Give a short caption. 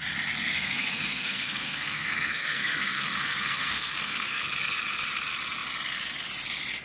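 Compressed-air mortar hopper gun spraying cement mortar.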